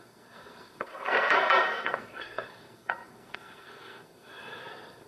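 Crisp lettuce leaves crinkling and rustling as they are torn and laid on a sandwich, loudest a little under one and a half seconds in with a couple of sharp clicks, then a few softer rustles.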